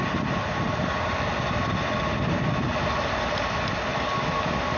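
DB class 232 'Ludmilla' diesel locomotive running as it approaches at the head of a freight train: a steady low engine rumble with a constant high whine above it.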